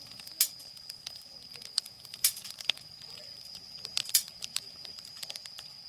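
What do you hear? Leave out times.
Wood fire crackling.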